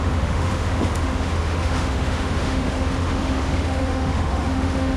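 Motorboat engine running at a steady pitch, with water rushing past the hull and wind noise.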